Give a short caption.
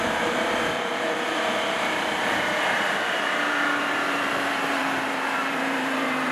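Vintage semi-trailer truck's engine pulling away under load, its revs rising and falling as it works through the gears, growing louder as the truck climbs toward and past the listener.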